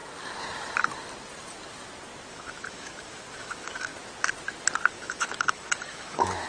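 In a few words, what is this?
fishing lure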